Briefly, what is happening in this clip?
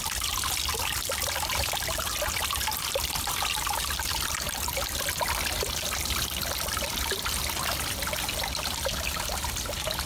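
Thin stream of water falling from a rock into a stone basin, trickling and splashing steadily.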